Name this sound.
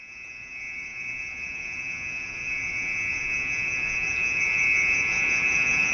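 insects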